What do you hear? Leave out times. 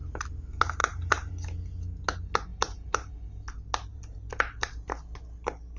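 Silicone pop-it fidget toy bubbles pressed through with fingertips, each giving a sharp little pop.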